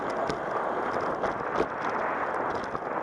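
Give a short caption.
Bicycle riding on a cracked asphalt trail: a steady rush of tyre and wind noise on the bike-mounted camera, with scattered clicks and knocks from bumps in the path.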